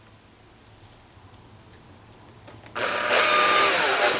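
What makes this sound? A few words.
cordless drill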